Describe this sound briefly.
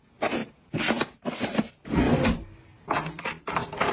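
Hands unpacking and putting away boxed beauty products: a run of separate rustles, scrapes and knocks of plastic air-column packaging, cardboard and product boxes, with short pauses between them.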